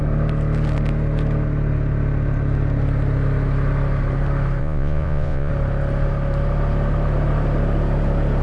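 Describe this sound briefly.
ATV engine running at a steady, moderate speed while riding a trail, with a few brief clicks and knocks scattered through.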